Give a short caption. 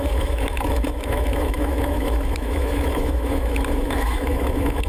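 Wind buffeting the microphone of a helmet-mounted camera on a racing cyclocross rider, a steady heavy rumble, with the whir of bicycles on wet pavement and scattered clicks and rattles over it.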